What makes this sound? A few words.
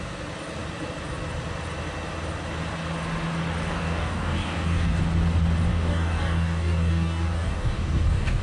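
vehicle engine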